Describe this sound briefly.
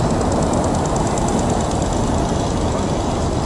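Steady low outdoor background rumble of an open city square, with no single distinct event standing out.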